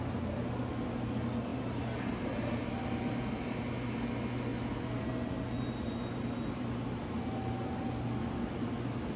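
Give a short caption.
JR Kyushu 783 series electric train at a platform, with a steady low hum from its equipment.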